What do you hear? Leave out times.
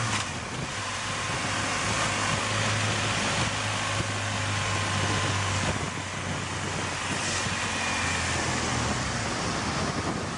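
Motorcycle engine running while riding a winding mountain road downhill, its note rising and falling, with wind noise on the microphone.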